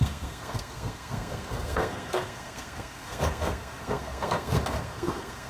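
Irregular metallic clanks and knocks of a clothes dryer's sheet-metal heater housing being handled and fitted into place, with the sharpest knocks about one and a half seconds in and around four and a half seconds in.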